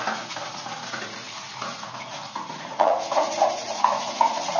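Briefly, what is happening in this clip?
Stiff plastic hand brush scrubbing a plastic standing-fan blade in quick repeated back-and-forth strokes.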